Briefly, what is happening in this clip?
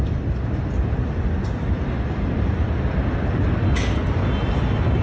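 Deep, steady rumble from a massive explosion, heavy on a phone microphone.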